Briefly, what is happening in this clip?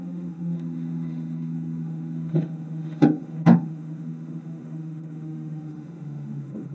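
Boat motor running steadily at low speed, a constant hum. Several sharp knocks and clatters on the aluminium boat as a bass is netted and landed.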